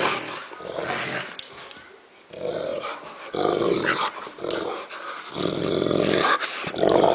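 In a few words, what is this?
dog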